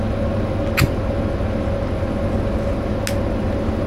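Two sharp clicks of keys pressed on an HP ProBook 640 G2 laptop keyboard, one about a second in and a lighter one near the end, over a steady low hum.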